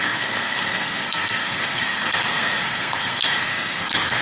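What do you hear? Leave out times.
Plastic loom hook and rubber bands clicking against the plastic pegs of a Rainbow Loom as bands are hooked up the pegs: scattered sharp clicks.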